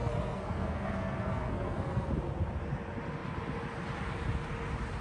Sound effects > Vehicles
Sun Dec 21 2025 (12)
road, truck